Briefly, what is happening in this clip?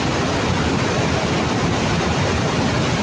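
Steady rushing of a river in flood, a swollen muddy torrent running high, with no breaks or single events.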